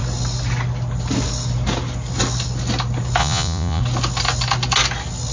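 Irregular clicks and light metallic taps from an angle grinder being handled, the loudest click about four and a half seconds in, over a steady low hum. The grinder's motor does not run: it has no power.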